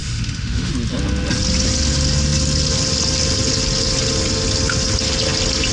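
An electric water pump on the boat switches on about a second in and keeps running, a steady hum with rushing, splashing water, over a low rumble.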